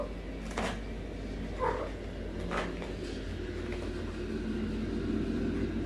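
A cat giving two short mews, one just after the start and one about one and a half seconds in, among a few sharp knocks over a steady low hum.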